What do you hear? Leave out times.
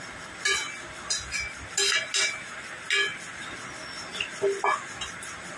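Metal serving spoon clinking and scraping against a pan as curry is spooned out of it.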